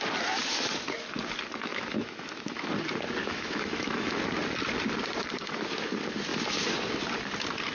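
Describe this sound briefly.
Electric mountain bike rolling over rough, rocky trail: a steady crunching hiss from the tyres with frequent sharp clicks and rattles.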